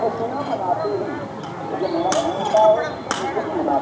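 People's voices talking in the background, too indistinct to make out, with two sharp clacks about two and three seconds in.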